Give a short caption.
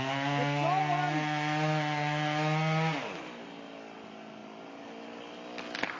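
Chainsaw running at full throttle in the cut, its pitch sagging under load.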